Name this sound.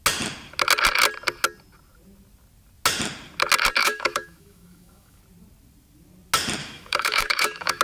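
rifle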